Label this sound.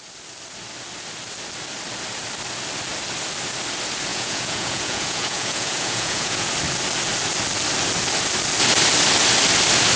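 rain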